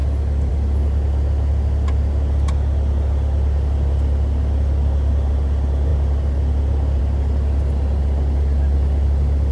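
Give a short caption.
Cessna 172 Skyhawk's piston engine and propeller running at low taxi power, heard from inside the cabin as a steady low drone.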